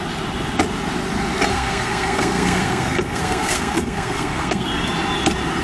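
Bajaj CT110X motorcycle's single-cylinder engine idling steadily, with a sharp tick repeating about every three-quarters of a second.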